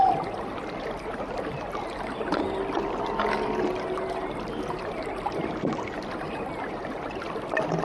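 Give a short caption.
A blade sawing through a wooden branch.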